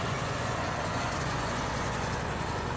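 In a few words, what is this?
diesel engine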